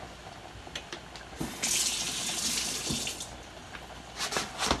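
Kitchen tap running for about two seconds, starting about one and a half seconds in, followed by a few light knocks near the end.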